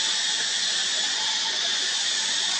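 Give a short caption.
Steady high-pitched drone of insects.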